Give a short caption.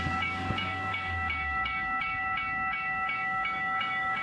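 Regional electric train running past and fading away.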